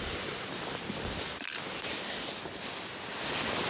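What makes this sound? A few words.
fishing tackle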